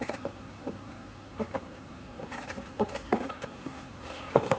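Light taps and rustles of cardstock being handled and pressed into place as a glued paper piece is positioned. Scattered faint clicks, a little louder about three seconds in and near the end.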